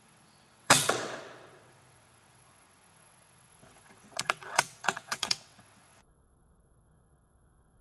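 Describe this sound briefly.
Air rifle shot.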